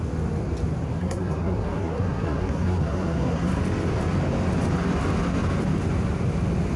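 Steady low rumble of road traffic that swells and fades again in the middle, with a few faint clicks.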